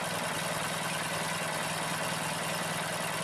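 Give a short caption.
Briggs & Stratton 18 hp horizontal-shaft engine on a riding mower running steadily with the choke pushed in, sounding decent. It has just been started on a newly replaced starter.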